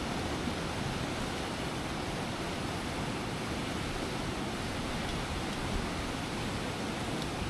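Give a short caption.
Steady, even rush of fast water pouring through a dam and down the river.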